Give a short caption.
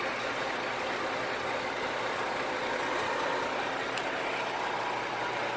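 Renault Trucks T460 tractor unit's diesel engine idling steadily.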